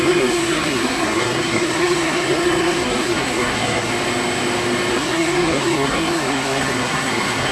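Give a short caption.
NTH1200 hot melt adhesive coating machine running, its rollers turning the label paper web.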